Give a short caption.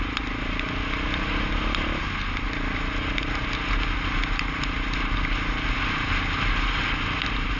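Dirt bike engine running at low revs on a gravel track, its pitch shifting slightly with the throttle, over a steady hiss of tyres and wind and scattered sharp ticks of gravel.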